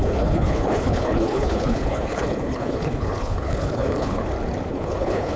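Steady rumbling noise of wind and sea water washing against the shore rocks.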